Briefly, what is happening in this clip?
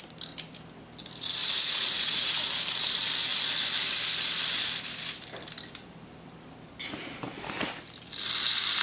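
Mixed birdseed poured from a scoop through a plastic funnel into a clear tube bird feeder.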